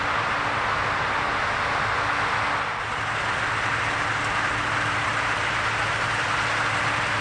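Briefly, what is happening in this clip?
New Holland CR10.90 tracked combine harvester running while cutting wheat: a steady mechanical drone with a constant low hum under a broad rushing noise.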